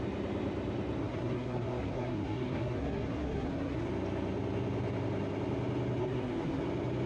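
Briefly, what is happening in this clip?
Daewoo DWD-FT1013 front-loading washing machine spinning with an unbalanced load: a steady motor and drum hum.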